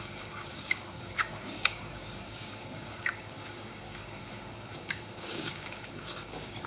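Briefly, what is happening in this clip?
Close mouth sounds of chewing a crispy fried chicken drumstick: wet chewing broken by sharp crunches of the crisp skin, about half a dozen.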